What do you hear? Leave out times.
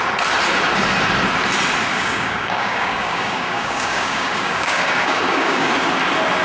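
Ice hockey play in a rink: a run of sharp clacks and knocks from sticks, puck and boards.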